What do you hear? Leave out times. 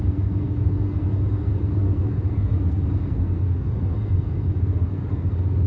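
2010 Toyota Yaris with a DIY cold air intake cruising, heard inside the cabin: a steady engine and road drone with a low hum.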